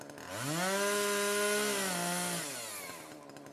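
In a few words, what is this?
chainsaw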